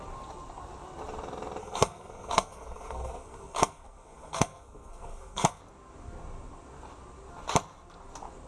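Airsoft electric gun firing single shots: six sharp cracks at uneven intervals, starting about two seconds in, with a fainter shot just after the last one.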